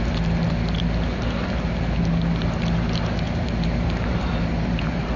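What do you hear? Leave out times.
Kittens licking and chewing a piece of raw turkey giblet, a run of small, irregular wet clicks from tongues and teeth on the meat.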